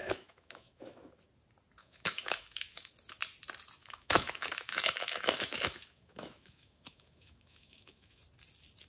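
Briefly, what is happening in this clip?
Plastic clay moulds being handled and soft clay pried out of them: scattered clicks and taps of plastic, with several louder stretches of rustling, tearing handling noise.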